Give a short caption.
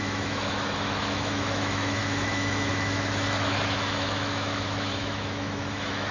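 An Oshkosh truck's diesel engine running steadily at high speed, a deep hum under a loud rushing noise that swells and eases a couple of times.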